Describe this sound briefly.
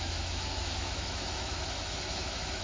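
Crawler bulldozer's diesel engine running hard as it pushes brush and soil, with a deep steady hum.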